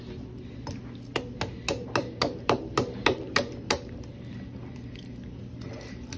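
Large kitchen knife chopping down through a raw chicken along its backbone: a run of about eleven quick knocks, about four a second, as the blade strikes through onto the metal roasting pan beneath. The knocks start about half a second in and stop about three and a half seconds in.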